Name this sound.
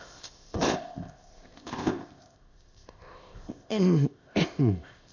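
cough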